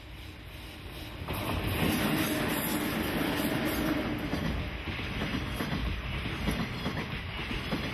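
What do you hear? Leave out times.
Container freight train hauled by double-headed JNR Class EF64 electric locomotives passing close by on a curve.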